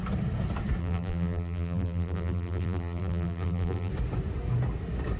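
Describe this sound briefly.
Steam train rolling past: GWR tank locomotive 4110 and its carriages go by. Their wheels click over the rail joints again and again above a steady low rumble.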